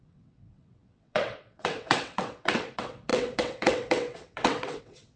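About one and a half seconds in, a quick, irregular run of about fifteen sharp knocks with a faint ringing note: kitchenware being tapped while cake batter is emptied into an aluminium cake pan.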